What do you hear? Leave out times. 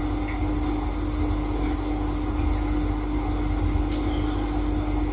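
Steady low hum of room background, holding one constant tone, with a few faint soft ticks.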